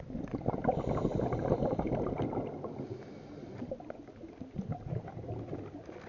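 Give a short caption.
A diver's exhaled air bubbling underwater, heard through the camera housing.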